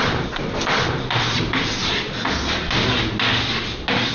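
Chalk writing on a chalkboard: a run of about eight scratchy strokes, each starting with a sharp tap and trailing off, roughly two a second.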